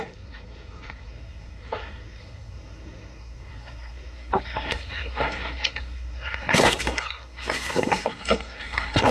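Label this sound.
knocks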